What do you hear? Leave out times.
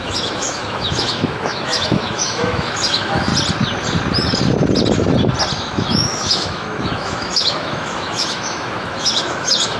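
Small songbirds chirping and twittering, with many quick high calls scattered throughout over a steady background hum of the town.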